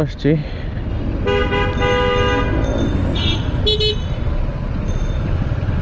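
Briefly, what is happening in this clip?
Vehicle horns honking in dense street traffic.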